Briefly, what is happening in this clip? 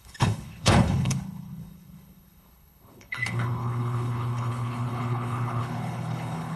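Hamilton Beach microwave oven: a few knocks and a loud clack.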